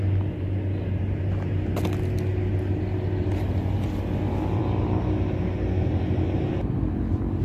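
Steady low rumble of outdoor background noise, with a few faint clicks about one and a half and three seconds in.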